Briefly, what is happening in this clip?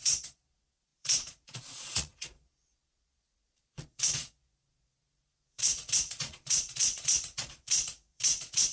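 Smith-Corona Galaxie Deluxe manual typewriter being typed on.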